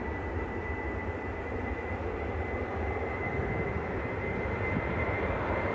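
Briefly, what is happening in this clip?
Boeing 737-800's twin CFM56-7B turbofan engines at takeoff power on the takeoff roll: a steady high fan whine over a broad jet rumble, growing louder as the airliner accelerates toward and past the listener.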